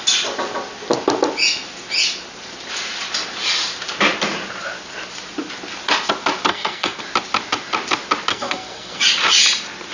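Fridge magnets clicking and tapping against a refrigerator door as a cat paws at them. A few sharp knocks come about half a second in, then a quick run of light clicks, several a second, for about three seconds past the middle.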